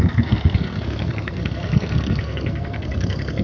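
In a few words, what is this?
tractor engine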